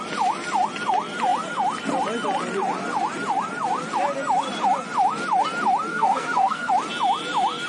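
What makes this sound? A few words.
siren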